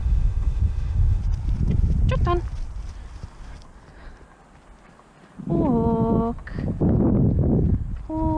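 A pony trotting on grass on a lunge line, its hooves thudding on the turf. In the second half the handler gives two long, drawn-out voice commands that fall in pitch.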